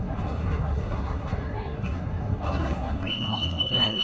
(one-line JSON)
{"date": "2009-04-15 11:12:00", "description": "Bangkok, Chao Phraya River, on a boat.", "latitude": "13.75", "longitude": "100.49", "timezone": "Asia/Bangkok"}